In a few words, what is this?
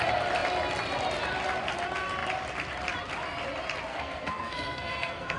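crowd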